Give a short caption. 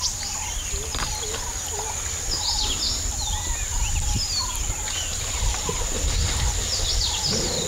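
Open-country bird calls: many short chirps and whistles throughout, over a steady high-pitched whine.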